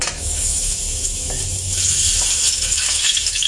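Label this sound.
frying garlic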